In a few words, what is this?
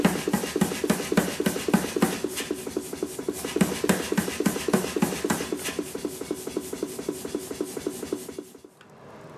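power hammer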